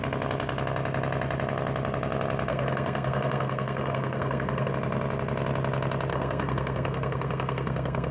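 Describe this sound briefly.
Diesel engine of a loaded dump truck running, its exhaust a rapid, even pulsing with a steady low hum. It fades slowly as the truck moves away.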